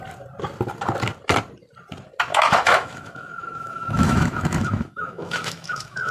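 Hands packing grease into a tapered roller bearing from a plastic packet: crinkling plastic and sticky handling noises, loudest as a cluster of sharp clicks about two and a half seconds in. In the background a high chirp repeats about three times a second near the end.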